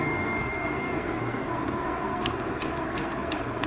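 Hairdressing scissors snipping wet hair: a run of quick, crisp snips, about eight of them, starting about halfway through.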